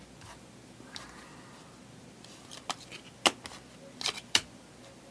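Trading cards being handled on a table: a handful of short, sharp clicks and taps, about two and a half to four seconds in, against near silence.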